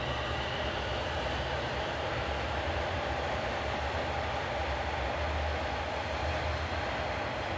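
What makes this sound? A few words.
subway train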